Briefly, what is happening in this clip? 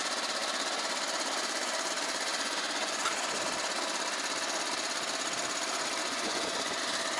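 The small engine of a crawler-type self-propelled pesticide sprayer running steadily as the machine creeps down loading ramps off a cargo bed.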